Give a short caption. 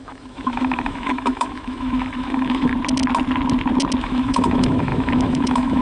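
Bicycle rolling along a loose gravel road: tyres crunching over stones, frequent sharp clicks and rattles, and a steady hum.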